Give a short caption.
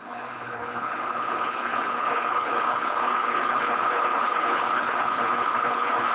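Vitamix A3500 blender motor running its self-cleaning cycle, the blade whirring through soapy water and foam.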